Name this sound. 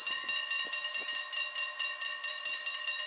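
level crossing bell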